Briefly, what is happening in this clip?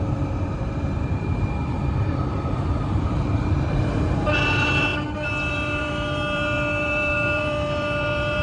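Spindle of a Woodmaster WM-2800-S2R4 CNC router milling a groove along a wooden board, a steady whine of several tones over a rough cutting noise. It drops away and comes back a few times as the cut goes on.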